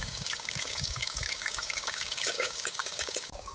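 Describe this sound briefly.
Thick-cut potato fries deep-frying in hot oil in a wide aluminium pan, cooked through.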